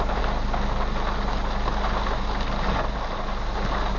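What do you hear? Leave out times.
Steady low hum of a vehicle's idling engine heard inside the cabin, with rain hiss and a few faint drop ticks on the windshield.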